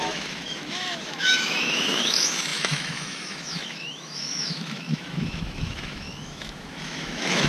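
RC drift car's motor whine rising and falling in pitch as the car speeds up and slows while driving around, over the hiss of its tyres on asphalt. It gets louder near the end as the car comes close.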